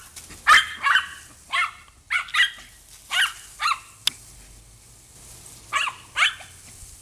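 Small Chorkie (Chihuahua–Yorkshire terrier mix) barking in short, high yaps, about a dozen, often two in quick succession, with a pause a little past the middle, as she chases the spray from a garden hose.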